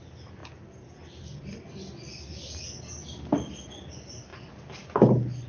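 High-pitched chirping in short broken calls at several pitches. Twice a brief sound drops sharply in pitch, the second, near the end, the loudest.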